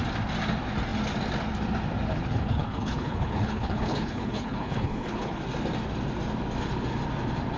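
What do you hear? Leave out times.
Diesel truck engine idling with a steady low hum that grows louder as it is approached.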